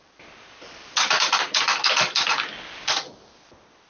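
Typing on a computer keyboard: a quick run of about a dozen keystrokes that starts about a second in and stops about two seconds later.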